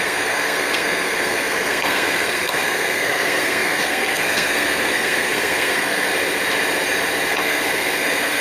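Steady, even machine noise of factory equipment running, with a few light clicks as a hook spanner is worked on the PVC extruder's crosshead.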